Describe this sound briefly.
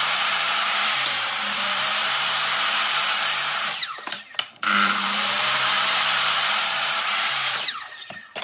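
Makita sliding compound miter saw running and cutting through small wooden blocks, cut after cut with short breaks between.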